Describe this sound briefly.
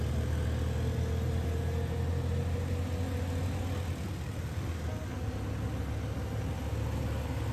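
Engine and road noise heard from inside a moving vehicle in city traffic: a steady low drone, with the engine's pitch rising and falling.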